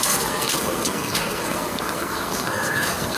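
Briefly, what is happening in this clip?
Several short, high calls that rise and fall in pitch, coming one after another over a steady background hiss.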